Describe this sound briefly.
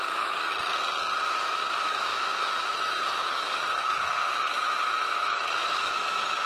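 Slitting saw on a milling machine cutting through half-inch-thick plate in a single pass at about 600 RPM under coolant: a steady whine with the spindle running.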